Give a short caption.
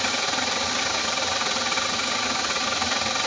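CNC milling machine's spindle and end mill cutting a clear plastic block, a steady machining noise with a high tone running through it. This is a finishing pass cleaning up the first rough cut.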